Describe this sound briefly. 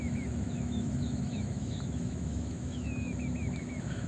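Gondola ropeway station machinery running with a steady low hum and one held tone. Runs of four or five short falling chirps come through it several times.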